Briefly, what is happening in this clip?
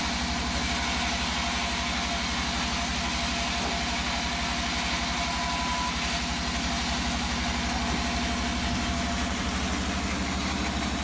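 Vertical band sawmill running steadily with a constant machine hum.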